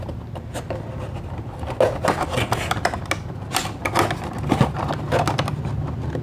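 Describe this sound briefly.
Cardboard box and clear plastic packaging of a vinyl figure being handled and opened: irregular clicks, taps and crinkles.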